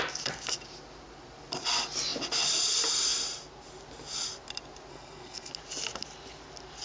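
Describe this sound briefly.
Clicks and rubbing from handling a plastic Lego fire truck.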